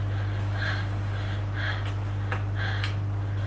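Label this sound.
breathing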